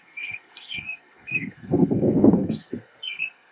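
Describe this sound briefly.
Many small birds chirping, short repeated notes all through. Low gusts of wind buffet the microphone.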